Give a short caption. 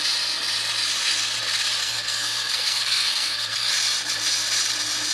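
Wet-blasting nozzle jetting a water-and-sand mix at about 90 psi onto a metal car body panel: a loud, steady hiss as it strips the paint to bare metal, with a low hum beneath.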